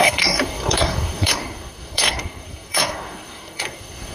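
About seven sharp metallic clinks, roughly one every two-thirds of a second, from a 3/4-inch wrench with a pipe extension being worked on the chain tensioner bolt of a Toro stand-on aerator. The bolt is being drawn up very tight so the tine chain does not work loose.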